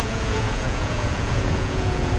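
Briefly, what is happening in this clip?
Race car engine heard from inside the stripped cockpit, pulling hard in gear with its pitch slowly climbing.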